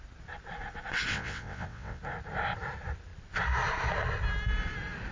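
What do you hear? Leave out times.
A person breathing hard close to the microphone while walking, with scattered scuffs and clicks.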